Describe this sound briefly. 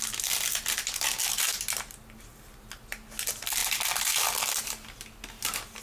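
A foil trading-card pack wrapper being torn open and crinkled by hand, in two crackling bursts.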